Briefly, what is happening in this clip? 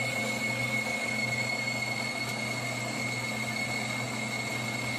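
Metal lathe running, turning a stainless steel plate against a cutting tool.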